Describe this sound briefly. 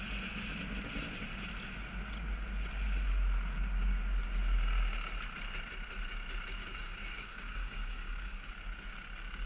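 KTM 300 XC two-stroke single-cylinder enduro bike running as it is ridden, heard from the rider's helmet, with its engine note swelling and easing and a deep rumble underneath.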